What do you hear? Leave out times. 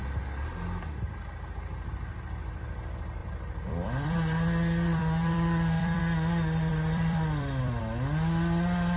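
Two-stroke chainsaw cutting into the base of a large tree trunk at full throttle, its pitch dipping again and again as the chain loads up in the cut.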